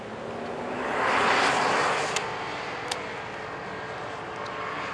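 Off-road SUV's engine working hard as it drives through soft dune sand, swelling louder about a second in and then holding steady, with two sharp clicks in the middle.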